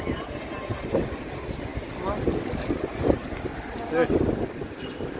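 Busy city-street ambience: a steady rumble of traffic with wind buffeting the microphone, and passers-by talking faintly now and then.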